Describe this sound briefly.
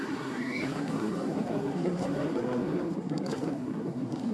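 Wind rushing over the microphone with the rumble of a Bolliger & Mabillard inverted steel roller coaster train running at speed through its twists, loud and steady, with scattered clicks and rattles from the track.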